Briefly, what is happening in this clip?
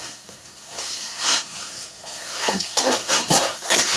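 Steel legs of a ZB37 machine-gun tripod knocking and clanking as it is handled and stood on the floor.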